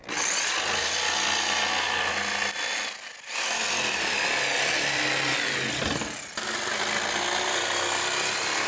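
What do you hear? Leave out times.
DeWalt jigsaw cutting plywood along a curved outline.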